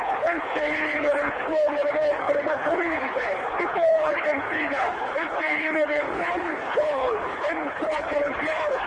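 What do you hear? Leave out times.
Excited Spanish-language radio football commentary over a stadium crowd.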